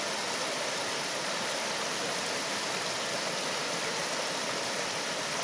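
Shallow mountain stream rushing over rocks in a steady, even rush of water.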